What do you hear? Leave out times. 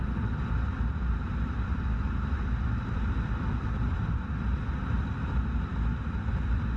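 Steady wind and road rumble heard from a camera mounted low on the outside of a car cruising along a highway, with a heavy low rumble and no change in pace.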